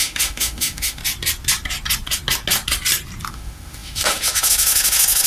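Fine 1500-grit wet/dry sandpaper rubbed back and forth along a paperback's newsprint page edges to sand off the yellowing. The strokes come quick and rasping, about five a second, then pause briefly. One sharp knock comes about four seconds in, and then the sanding turns faster and more continuous.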